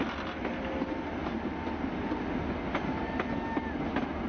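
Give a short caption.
A GWR High Speed Train with Class 43 diesel power car 43004 passing, its engine running and its wheels rumbling over the rails.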